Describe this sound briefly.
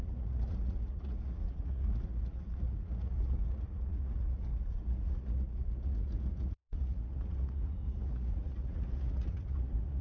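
Steady low rumble of a car's engine and tyres heard from inside the cabin as it drives up a snowy road on tyres fitted with snow chains.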